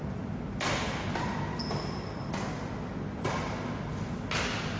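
Badminton rally: rackets striking the shuttlecock, about five sharp hits roughly a second apart, each with a short echo. Shoes give brief high squeaks on the court floor between hits.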